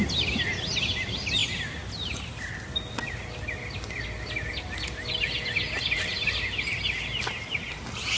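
Songbirds chirping in many quick falling notes, faint over a low rumble. Near the end a high, steady whine starts up: the small drone's motors spinning up.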